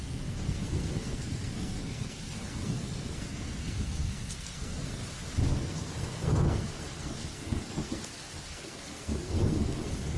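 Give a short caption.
Thunderstorm: steady rain under continuous low, rolling thunder.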